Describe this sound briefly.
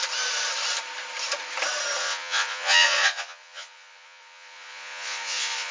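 Cordless drill boring into the rusty sheet steel of a 1963 Chevy C10's door pillar.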